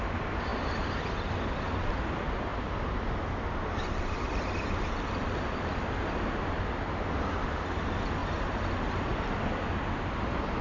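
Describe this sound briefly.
Steady hum of road traffic.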